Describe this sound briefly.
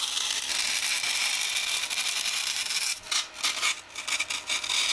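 Knife blade slicing and shaving through a block of floral foam: a continuous fine scratchy crunching made of many small strokes.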